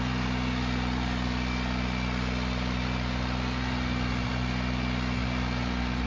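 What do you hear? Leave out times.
Farmtrac tractor's diesel engine running steadily at an even speed, with a faint steady high whine above it.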